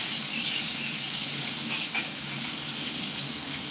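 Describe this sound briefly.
Tangra fish frying in hot oil in a kadai, a steady sizzle. The oil has been salted to keep it from spattering.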